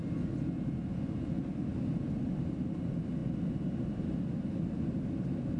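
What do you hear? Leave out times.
Steady cabin roar of a Boeing 767-300 in flight, engine and airflow noise heard from a window seat, deep and even.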